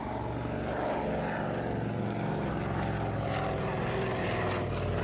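Avro Anson's twin radial piston engines and propellers running steadily in flight, growing a little louder in the first second.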